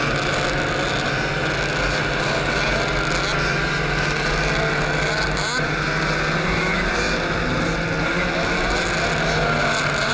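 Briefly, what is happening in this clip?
Snowmobile engines running in a racing pack, heard from aboard one sled.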